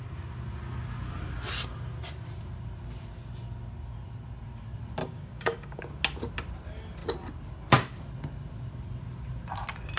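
Knocks and clinks of a Honda scooter's CVT cover being fitted back onto the crankcase, a few short knocks from about halfway in, the loudest about seven and a half seconds in, then light metallic clinks near the end. A steady low hum runs underneath.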